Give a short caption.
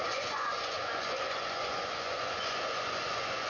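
A CC 201 diesel-electric locomotive running steadily as it shunts past with a rake of passenger coaches, a loud, continuous engine and rail noise.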